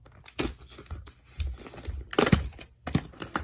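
Plastic clamshell VHS case being handled and opened, and the videocassette pulled out of it: an irregular run of clicks, knocks and rustles, loudest about halfway through.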